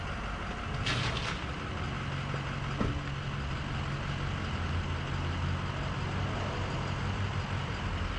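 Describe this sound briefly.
Flatbed tow truck's engine running steadily.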